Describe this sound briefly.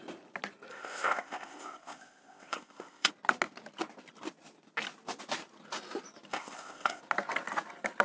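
Close-up eating sounds: a metal spoon clicking and scraping on a plastic plate as spicy meatball broth is scooped.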